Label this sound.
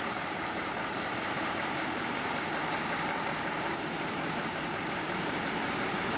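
truck engine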